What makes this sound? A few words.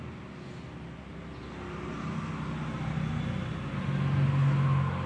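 motor hum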